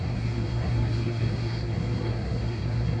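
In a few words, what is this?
ship machinery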